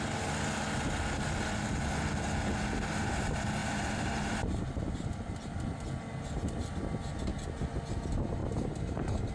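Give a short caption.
SAME Titan 165 tractor's diesel engine running steadily under load as it pulls a drainage trencher laying corrugated drain pipe into the soil.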